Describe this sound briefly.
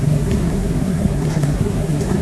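Steady machine hum made of several low tones that hold without change.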